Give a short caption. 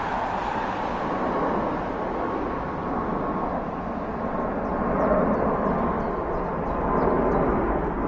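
Aircraft engines: a steady rushing noise that grows louder over the whole stretch.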